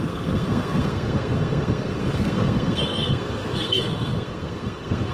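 Road traffic noise: a steady rumble of passing vehicles, with two short high-pitched beeps about two and a half and three and a half seconds in.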